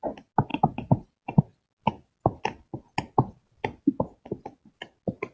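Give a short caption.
Stylus tip tapping and clicking on a tablet screen during handwriting: a run of faint, irregular sharp ticks.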